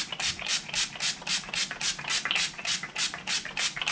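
Spray bottle of water misting onto the face in a quick run of short hissing sprays, about four a second.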